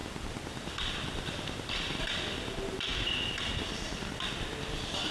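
Badminton racket strings hitting a shuttlecock in a rally: about six sharp hits, less than a second apart, starting a little over half a second in. A couple of short high squeaks come between the hits.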